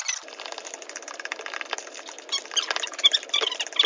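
A utensil stirring thick chocolate cake batter in a glass mixing bowl: a run of scrapes and small clinks against the glass, busier and louder past the halfway point.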